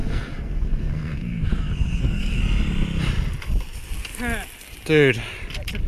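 Four-stroke dirt bike engines running low, near idle, a rough steady rumble; one of them is a Husqvarna FC350's single-cylinder engine. Two short voice sounds come near the end.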